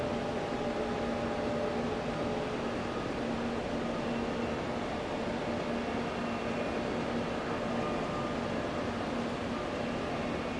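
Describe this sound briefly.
Steady machine drone with a few held hum tones, even in level throughout.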